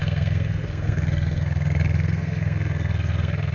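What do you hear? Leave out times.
Yanmar YM2700 small diesel tractor's engine running steadily as it hauls a trailer loaded with sacks of rice.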